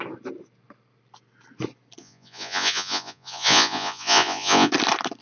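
Foil wrapper of a soccer trading-card pack being torn open and crinkled by hand, a dense crackling that starts about two and a half seconds in. A few soft handling sounds of cards come before it.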